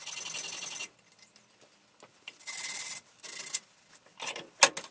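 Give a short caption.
A strip of abrasive cloth is drawn rapidly back and forth around the steel T-handle and screw of a small Stanley 742 clamp-on vice, shoe-shine style, polishing them.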